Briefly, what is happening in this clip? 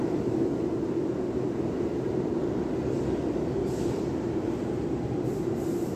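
New York City subway train rumbling along the platform track as it slows into the station.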